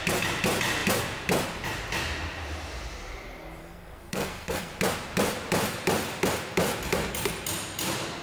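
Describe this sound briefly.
Light taps of a wooden mallet handle on the top of a piston, driving the piston and its rings through a ring compressor into the cylinder of an air brake compressor.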